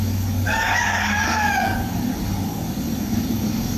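A single faint animal call, about a second long, with its pitch dropping at the end.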